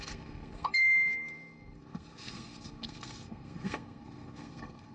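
A single bright metallic ding about a second in, ringing out and fading over about a second, over the steady hum of the boat's engine. A few faint clicks and knocks follow.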